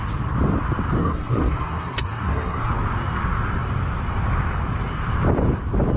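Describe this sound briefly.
Steady outdoor noise of wind on the microphone and distant traffic.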